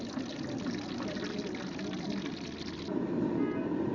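Street-food stall ambience: a babble of many voices with a crackly hiss and small clatter, changing abruptly about three seconds in to a duller background of voices.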